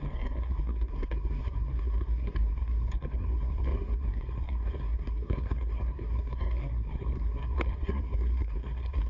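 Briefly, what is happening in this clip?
Wind buffeting an action camera's microphone as a mountain bike rides fast along a dirt forest track: a loud, steady low rumble.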